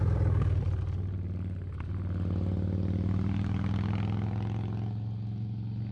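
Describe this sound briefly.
Motorcycle engines passing through a bend one after another, revving and rising and falling in pitch as the riders go through the gears, with a car among them. The sound jumps abruptly several times as short takes are cut together.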